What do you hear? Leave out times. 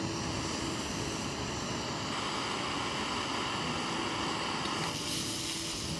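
MSR PocketRocket backpacking canister stove burning under a pot of water, a steady hiss of the gas flame.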